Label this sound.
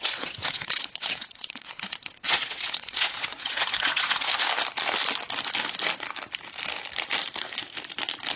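food wrapper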